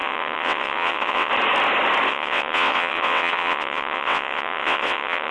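Steady, even hiss of background noise with no calls, knocks or other distinct events.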